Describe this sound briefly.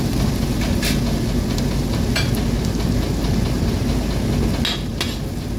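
Minced garlic sizzling in melted butter in a non-stick frying pan while a metal spoon stirs and scrapes it, with sharp clicks and taps of the spoon on the pan scattered throughout, over a steady low hum.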